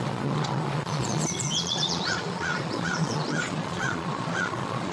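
Birds calling: a quick run of high, sweeping notes about a second in, then a short call repeated about twice a second over a steady low hum.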